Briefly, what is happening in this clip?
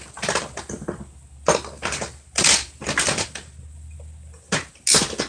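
Hands rummaging through a container of small plastic toy pony figures: irregular clacks, knocks and rustles as the figures knock together, with a few louder knocks.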